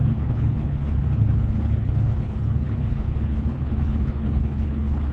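Steady low mechanical hum with a constant pitch and an even hiss above it, the running of a motor-driven machine in the background.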